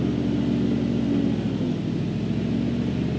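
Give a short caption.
Engine of a 1976 Chevy C65 log truck running steadily while its knuckle-boom loader is worked.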